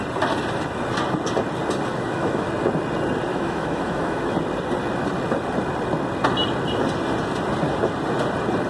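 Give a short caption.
Steady loud din of heavy road traffic and building demolition work.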